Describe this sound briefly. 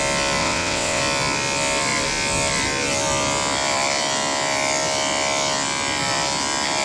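Electric dog grooming clipper fitted with a #4 blade running steadily, a constant buzz as it skims the coat off a West Highland White Terrier's sides.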